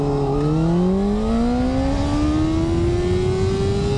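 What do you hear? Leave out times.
Honda CBR600RR's inline-four engine, restricted to 48 PS, accelerating hard in first gear from a standing start.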